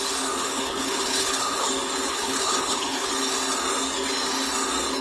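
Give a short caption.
Electric diamond-wheel grinder running steadily while a steel lathe threading tool bit is ground against the wheel, a hissing grind in two long passes.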